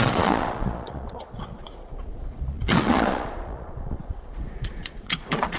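Two shotgun shots at a thrown clay target, about three seconds apart, each trailing off in an echo. A few sharp clicks follow near the end.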